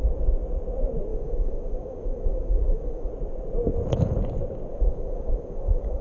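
Stream water rushing past an underwater camera, heard as a steady, muffled low rumble. A single sharp knock comes about four seconds in.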